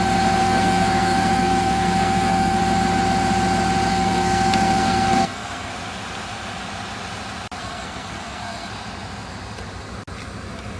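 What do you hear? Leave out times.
2M62U diesel locomotive's engine running, with a steady whine over the low engine note.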